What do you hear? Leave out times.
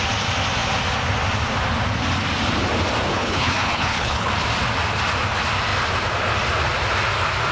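Boeing 737-800's two CFM56-7B turbofans running loud and steady in reverse thrust as the airliner slows on the runway after landing.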